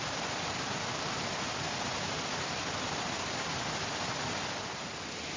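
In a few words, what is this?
rushing noise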